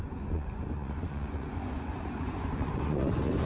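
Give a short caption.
A city transit bus drives close past.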